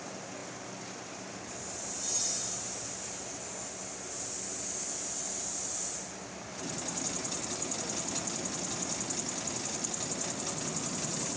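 Nut chopping machine running: a steady motor hum with rushes of hiss in the first half. From about six and a half seconds in comes a fast, even rattle of its vibrating grading sieves.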